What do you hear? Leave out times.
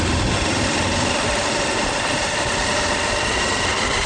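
A motor vehicle engine running on the move, its pitch rising and falling several times as it speeds up and slows down, over steady road noise.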